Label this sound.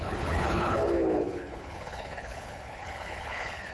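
train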